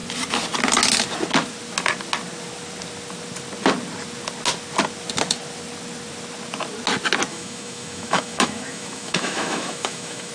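Hard plastic parts of a Matchbox Auto Center toy playset clicking and clattering as they are handled and snapped together: about a dozen sharp, irregular clicks, with a quick cluster near a second in.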